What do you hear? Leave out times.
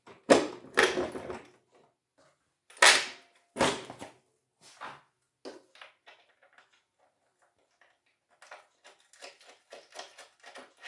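Metal knocks and clinks of an M8 bolt and nut being fitted through a lawnmower's steel deck to fasten the engine.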